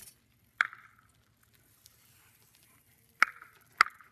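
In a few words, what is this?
clicks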